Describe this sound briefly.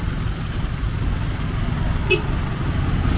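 Road traffic passing close on a bridge: cars, a motorcycle and a small dump truck go by one after another, each swelling and fading over a steady low rumble.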